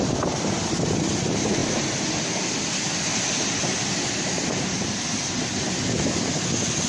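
Double-deck Sydney Trains electric train passing close by at low speed into the station: a steady rumble of wheels and traction motors, mixed with wind buffeting the microphone.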